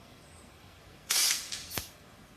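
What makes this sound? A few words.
air rifle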